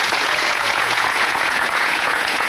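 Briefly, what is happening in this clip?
A crowd clapping and applauding.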